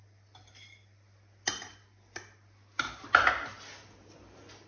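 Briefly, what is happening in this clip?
Steel meat fork clinking against a porcelain plate and a stainless steel pot as pork chops are lifted into the sauce. A couple of light ticks come first.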